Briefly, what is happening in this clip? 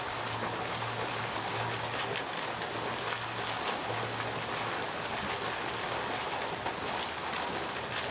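Ornamental pond fountain: a vertical water jet falling back onto the pond surface with a steady splashing.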